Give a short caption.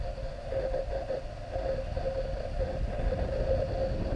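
DJI Phantom quadcopter's motors and propellers running, a steady hum with a slightly wavering tone over a low rumble of air on the microphone.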